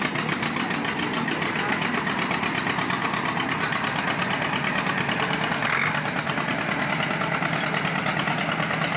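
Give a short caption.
Vintage John Deere two-cylinder tractor engine running under load as it drags a weight-transfer pulling sled, with a steady rapid exhaust beat.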